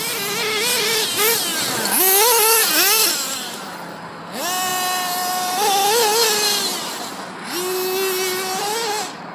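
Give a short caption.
Nitro engine of a Losi 2.0 RC buggy revving in repeated bursts of throttle.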